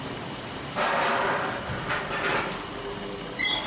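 Pizza plate sliding into a kitchen oven and the oven door being shut: a scrape about a second in, then a few light knocks and a short ring near the end.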